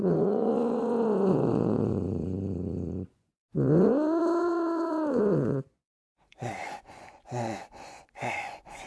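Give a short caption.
Animal calls: three long, loud calls that rise and fall in pitch.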